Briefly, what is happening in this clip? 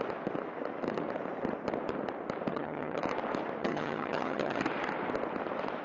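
Dense, unbroken barrage of fireworks and firecrackers going off across a city: countless overlapping bangs and crackles with no pause.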